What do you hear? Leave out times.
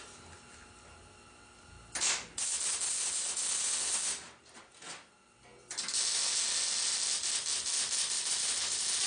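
MIG welding arc crackling and hissing on steel in three runs.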